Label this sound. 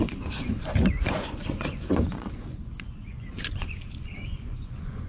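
fish splashing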